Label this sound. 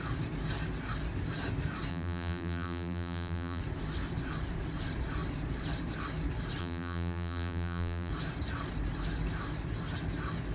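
knife sharpening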